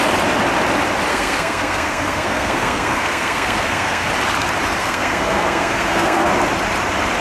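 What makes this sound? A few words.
wind and water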